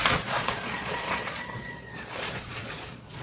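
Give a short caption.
Jute burlap mesh and a plastic tablecloth rustling and crinkling as hands fold and press the wrapping.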